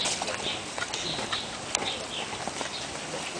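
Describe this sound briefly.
Giant panda chewing and snapping bamboo stalks: scattered crackles and clicks.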